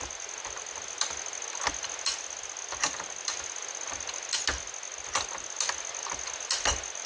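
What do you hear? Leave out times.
Hi-Lift farm jack being pumped under load to lift a stump.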